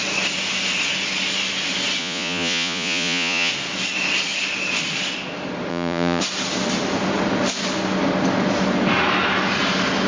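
Shrink wrapping machine and its heat shrink tunnel running: a steady machine hum under a hiss with a high whine that drops away about five seconds in. Two knocks about a second and a half apart near the middle, and a broader noise comes back near nine seconds in.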